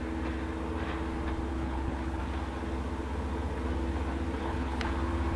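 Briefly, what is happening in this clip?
Diesel railcar's engine idling steadily, a low rumble under a constant drone, with a few faint clicks.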